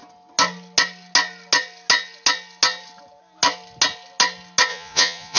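Hammer blows on an aluminium patch being nailed over a leak in the bottom of an upturned metal dekchi (cooking pot). A steady run of sharp strikes, about two and a half a second, each leaving the pot ringing briefly, with a short pause a little after halfway.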